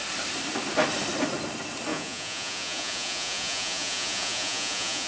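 1921 Kelly Springfield steam roller hissing steam steadily, the hiss growing a little louder, with a few brief louder sounds between a half and one and a half seconds in.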